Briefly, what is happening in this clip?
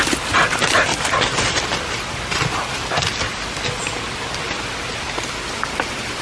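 Dogs moving about.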